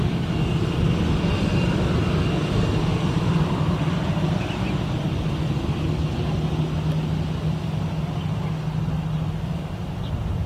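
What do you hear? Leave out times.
An EVA Air Airbus A321 jet airliner's engines running at taxi power as it taxis past and turns onto the runway.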